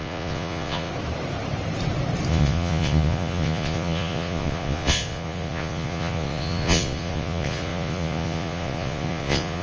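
Hand tools clicking and clinking against metal at a bearing in a motorcycle's aluminium engine crankcase: several sharp clinks, the loudest a little past the middle and again near the end. A steady low hum runs underneath.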